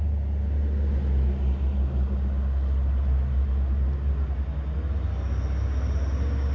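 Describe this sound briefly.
Heavy diesel engine of a Mitsubishi Fuso tanker truck running with a steady low drone while the truck, unable to make the steep climb, is held on the grade.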